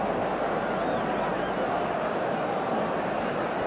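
Large football stadium crowd of tens of thousands, a steady noise of many voices with no single sound standing out.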